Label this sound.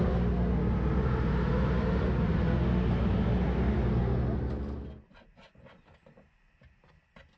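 motorcycle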